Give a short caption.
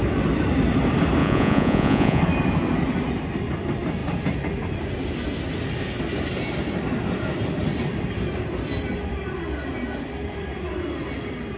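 Loaded freight train of tank cars and covered hoppers rolling past.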